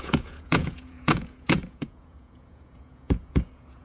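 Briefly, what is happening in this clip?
A plastic tub knocked several times, mostly in quick pairs, to shake worm compost out of it into a plastic worm bin.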